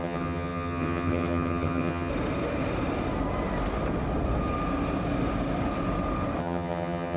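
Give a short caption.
A convoy of lorries passing, with steady diesel engine and tyre noise.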